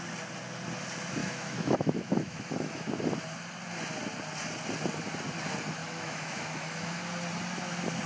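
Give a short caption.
John Deere tractors and a JF 1050 trailed forage harvester working together, with a steady engine drone and a constant whine from the harvester. The sound grows steadily louder as the machines come closer.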